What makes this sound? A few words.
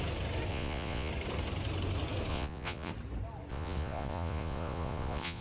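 sledgehammer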